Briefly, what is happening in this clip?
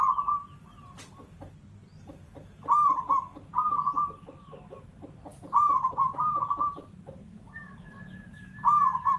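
Zebra dove (perkutut) cooing.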